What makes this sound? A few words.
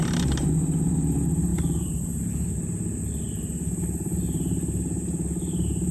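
boat motor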